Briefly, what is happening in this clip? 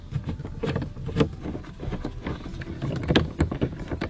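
Screws being driven by hand into a Volvo 850's plastic dash pad with a bit on an extension: irregular small clicks, ticks and plastic knocks as the bit and trim are handled.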